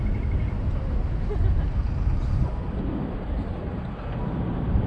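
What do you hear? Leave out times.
City street traffic: the steady rumble and road noise of passing cars and larger vehicles.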